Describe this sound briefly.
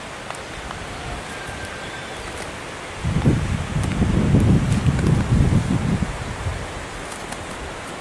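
Outdoor wind noise and rustle on the microphone.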